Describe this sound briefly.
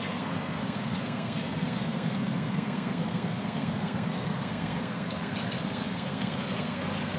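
Forest ambience recording.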